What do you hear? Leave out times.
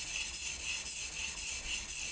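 Steel blade of a single-bevel knife stroked back and forth on a wet whetstone, right (bevel) side down and lightly pressed.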